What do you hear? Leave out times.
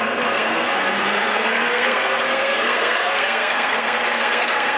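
Milling machine spindle running up to speed, driving the rotary encoder through a toothed belt.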